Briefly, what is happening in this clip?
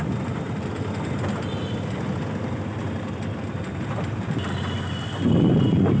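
Traffic noise heard from inside an open-sided auto-rickshaw on the move: its engine and road noise running steadily, swelling louder several times.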